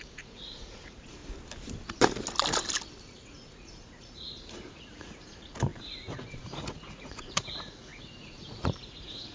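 Riverbank ambience: a brief splash of water about two seconds in, a bird calling again and again with a short high note, and a few light clicks.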